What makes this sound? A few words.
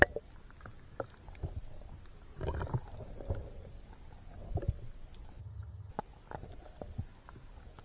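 water sloshing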